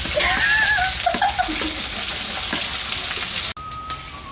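Banana pieces frying in hot oil in a wok: a steady sizzle with a few light clicks, cutting off abruptly about three and a half seconds in.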